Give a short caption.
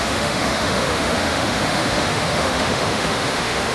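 River rapids rushing over and between boulders.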